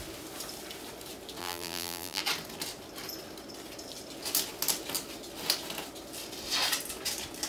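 Scattered rustles, taps and scrabbling as a kitten pounces on and bats at a cardboard tube stuffed with tissue, with a steady low hum underneath.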